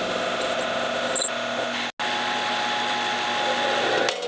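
Eastwood mini lathe running under cut as a parting tool plunges into a spinning steel bolt blank, a steady machine whine with cutting noise. The sound cuts out for an instant about two seconds in, grows louder toward the end, then stops sharply and dies away as the lathe spins down.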